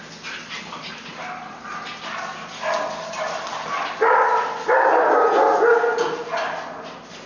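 Puppies yipping and barking while they play-fight, with a louder run of yaps about four seconds in that lasts a couple of seconds.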